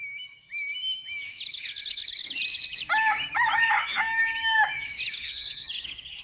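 Small birds chirping in quick repeated notes, with a rooster crowing once in the middle, the loudest sound here, before the birdsong fades out near the end.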